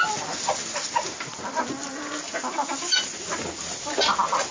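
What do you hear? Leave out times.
A flock of purebred Italiener chickens, hens and roosters, clucking, with many calls overlapping and sharp clicks scattered throughout.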